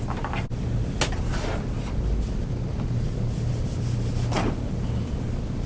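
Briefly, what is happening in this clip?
Rubbing and short scratchy scrapes as a hobby covering iron is worked over a vinyl decal on cardboard and the heat-loosened decal is peeled up, over a low steady hum.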